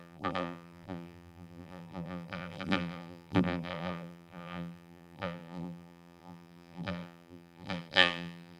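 Irregular clicks, scrapes and rubs of wiring being handled as spade connectors are pushed onto the primary terminals of a microwave oven's high-voltage transformer. Two sharper knocks come about three seconds in and about seven and a half seconds in.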